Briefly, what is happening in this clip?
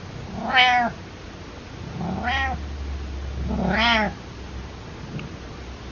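Domestic cat meowing over and over.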